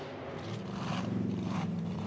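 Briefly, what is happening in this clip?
Supercharged engine of a 1950s Dodge mega truck revving hard through a mud bog, its pitch climbing and falling again and again with the throttle.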